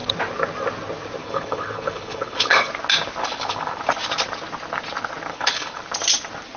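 Metal pot lid clinking sharply twice as it is lifted off a cooking pot, then the crumpled aluminium-foil drop-lid crinkling in short rustles as it is pulled off the simmering braise.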